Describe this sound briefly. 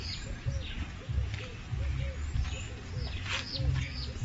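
Outdoor birdsong.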